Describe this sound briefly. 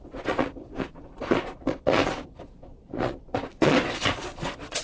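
Hard-plastic HomePet pet carrier shells being handled and pushed together: irregular clicks, knocks and scrapes of plastic on plastic.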